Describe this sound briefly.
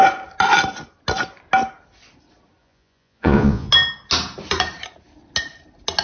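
A metal spoon knocking and scraping mushrooms out of a frying pan into a glass bowl, about ten quick taps with a ringing after each.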